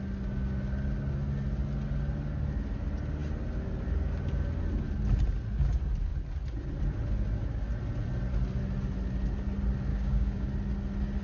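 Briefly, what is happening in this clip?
A car being driven: a steady low rumble of engine and road noise.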